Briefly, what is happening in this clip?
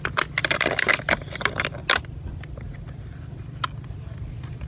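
Thin plastic water bottles being handled.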